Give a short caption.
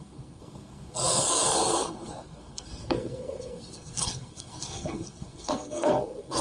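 Marker pen drawn along a ruler on a whiteboard.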